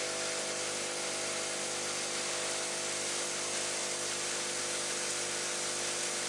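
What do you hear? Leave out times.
Vibratory bowl feeder running, a steady buzz with the rattle of small hinge bushings shaking along the bowl.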